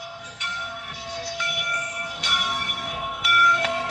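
Steam locomotive's bell ringing, struck about once a second, each stroke ringing on and growing louder as the engine approaches.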